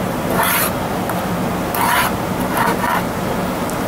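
A fingertip drawing letters through a thin layer of flour on a baking tray: a few short, faint scraping strokes.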